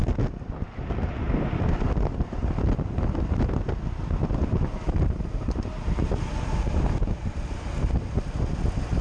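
Wind buffeting the microphone of a camera on a bicycle moving at riding speed: a dense low rumble that rises and falls irregularly.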